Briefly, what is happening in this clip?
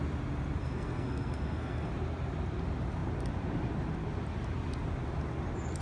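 Steady low rumble of idling engines and traffic, with a few light clicks.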